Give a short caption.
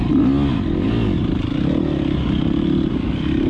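Single-cylinder four-stroke engine of a 2013 KTM 250 XC-F dirt bike running hard, its revs rising and falling continuously with the throttle, with a few brief knocks.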